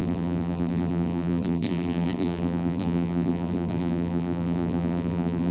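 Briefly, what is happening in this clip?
Steady, even roar of cabin noise inside an Airbus A380 descending for landing: engine and airflow noise heard through the fuselage.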